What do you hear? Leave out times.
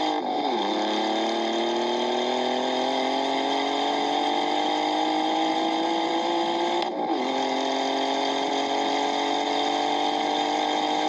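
A car engine accelerating through the gears.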